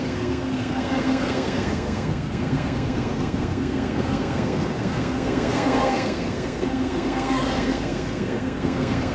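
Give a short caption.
Intermodal container freight train rolling past: a steady loud rumble of steel wheels on rail, with recurring clicks as the wheels cross rail joints.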